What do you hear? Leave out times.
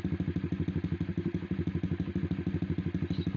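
Honda Sonic 150R's single-cylinder four-stroke engine idling steadily through a Tridente 3Tech aftermarket racing exhaust. It is a loud, even burble of exhaust pulses, heard close to the muffler outlet, with no revving.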